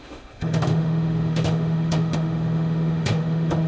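Channel intro sting: a steady low hum sets in about half a second in, with sharp clicks or hits over it every half second to a second.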